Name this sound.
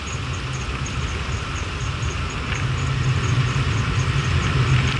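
vehicle engine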